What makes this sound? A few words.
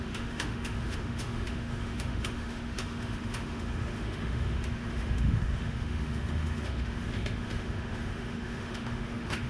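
air conditioner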